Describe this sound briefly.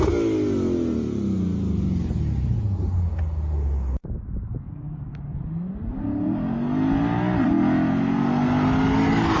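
Lexus GS F's 5.0-litre V8 being revved over and over in quick blips. Each blip is a sharp rise in pitch and a slower fall back toward idle.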